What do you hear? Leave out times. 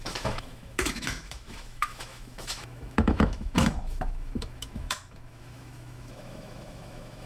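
Hand pour-over coffee brewing.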